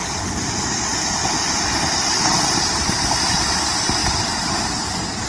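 Steady engine and wind noise of an aircraft flying over the lava field, a dense even rumble with hiss above it.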